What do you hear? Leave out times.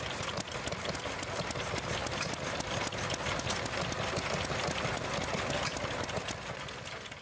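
Small vintage stationary engines running with a rapid, even firing beat.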